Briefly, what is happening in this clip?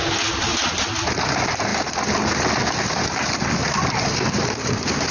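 Sea water splashing and spraying alongside a tuna pole-and-line fishing boat, a dense rain-like hiss.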